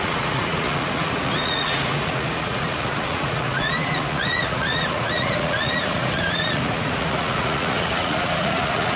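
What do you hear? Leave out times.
Steady outdoor background noise with a low hum.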